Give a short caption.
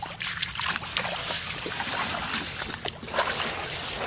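Bare feet wading through a shallow muddy water channel: irregular splashes and sloshing of water, step after step.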